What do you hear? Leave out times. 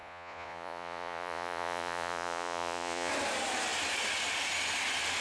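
InterCity 225 express, a Class 91 electric locomotive with Mark 4 coaches, passing at speed.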